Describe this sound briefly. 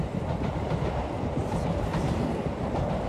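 Electric commuter trains running through a station: steady rail rumble with wheel clatter.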